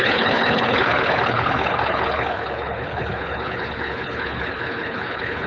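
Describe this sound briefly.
Scania R580's 16-litre V8 diesel running steadily, loud when heard close by beside the chassis behind the cab.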